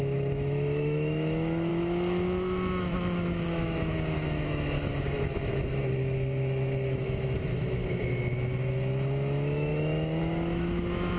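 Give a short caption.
Motorcycle engine running under way, its revs climbing and dropping several times as it rides through bends, over a steady rush of wind noise.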